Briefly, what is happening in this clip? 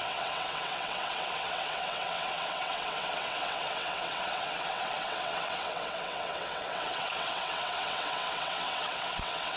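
Handheld LPG torch hissing steadily while brazing copper U-bends on a window air conditioner's cooling coil to seal a refrigerant leak.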